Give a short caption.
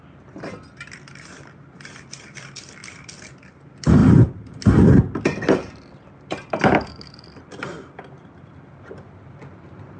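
Aerosol spray-paint can in use.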